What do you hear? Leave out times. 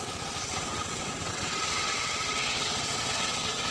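Homemade circular saw bench running steadily, with a constant high whine from the machine.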